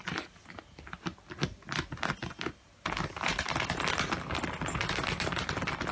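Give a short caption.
Shih Tzu puppy scratching very fast with her paws: a long run of rapid clicking scratches, a pause with a few short bursts.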